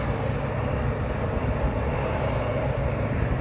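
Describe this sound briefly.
KiwiRail DXC-class diesel-electric locomotive 5310, notched up and working hard under the load of a 44-wagon freight train. It makes a steady low engine drone that grows gradually louder as it approaches.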